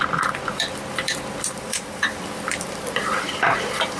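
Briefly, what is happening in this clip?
Wooden chopsticks stirring chopped shallots and garlic in a small ceramic-coated pan of hot oil, clicking and tapping against the pan many times in quick succession.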